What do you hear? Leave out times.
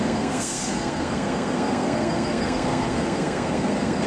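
Steady loud rumble of a New York City subway train in the tunnel.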